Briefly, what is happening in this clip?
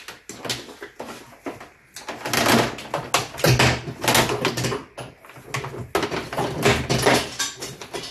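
Irregular knocks, clatter and rustling from an LED light wiring harness being handled and its twisted wires untangled.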